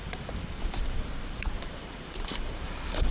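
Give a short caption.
Footsteps crunching over loose rocks and gravelly soil, irregular.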